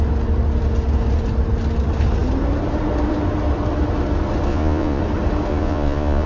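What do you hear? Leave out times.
Cummins ISB 6.7 diesel engine of a bus running under way, heard from the driver's seat, its note stepping up and down between a lower and a higher pitch several times.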